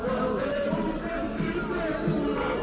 Skopje, Audiotape Sellers, rec 1999